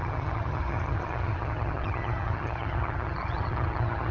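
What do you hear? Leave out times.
Outdoor ambience: a steady rushing noise with a low rumble, and scattered faint bird calls.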